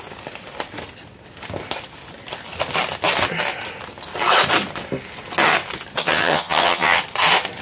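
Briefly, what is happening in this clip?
Clear plastic film crinkling and rustling in irregular bursts as it is handled and wrapped around a plant pot, with short tearing sounds as stretch film is pulled off its roll.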